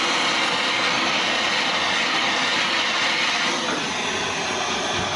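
Hand-held propane torch burning with a steady hiss as its flame heats thick old undercoating on a steel floor pan to soften it for scraping. The hiss grows quieter about three and a half seconds in.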